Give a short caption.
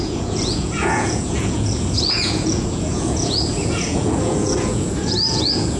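Outdoor ambience: a steady high insect drone, typical of crickets.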